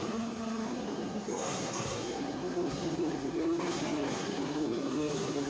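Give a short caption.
Kharkiv metro train pulling into the station: a steady rumble of wheels on rails with a motor whine that falls slowly in pitch as the train slows.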